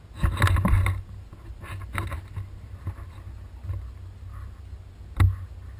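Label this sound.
airsoft gun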